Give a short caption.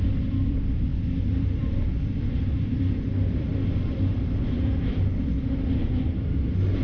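Sawmill machinery running: powered roller conveyors and the band headrig mill, making a constant low rumble and hum.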